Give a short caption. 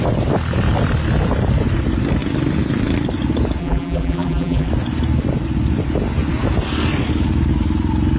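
Several motorcycles riding together, heard from one of the moving bikes: a loud, steady engine and road rumble.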